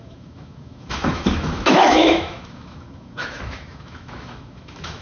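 A man shouts a single harsh word, the loudest thing here, about two seconds in, with a softer vocal lead-up just before it. Faint scattered knocks and rustles follow.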